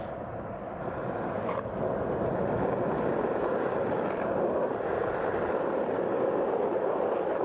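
Skateboard wheels rolling on a paved asphalt trail: a steady rolling rumble that grows louder about one and a half seconds in as the board picks up speed, then holds.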